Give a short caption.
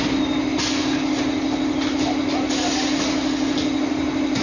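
Pneumatic cup filling and sealing machine running.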